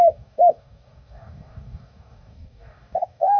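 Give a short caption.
Spotted dove cooing.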